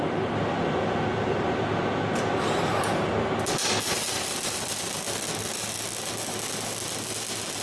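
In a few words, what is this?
welding arc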